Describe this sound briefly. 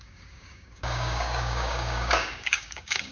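Metal tools and chain clinking and rattling.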